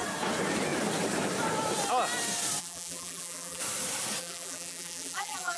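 Mine-train roller coaster running along its track, heard from a car as a loud, steady rushing rumble, with a higher hiss coming in about halfway through.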